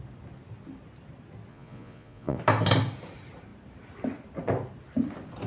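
Soldering iron pulled from its coiled wire stand, with a metallic rattle about two and a half seconds in, followed by a few light knocks and taps as it is handled.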